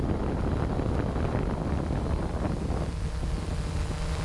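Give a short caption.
A drone's motors and propellers running steadily, heard from the aircraft itself, with wind buffeting the microphone.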